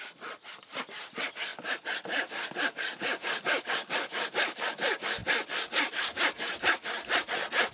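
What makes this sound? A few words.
hand saw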